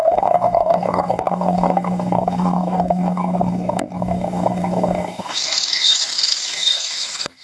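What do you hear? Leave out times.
Aquarium water heard through a submerged waterproof camera's microphone: a steady low hum with gurgling water.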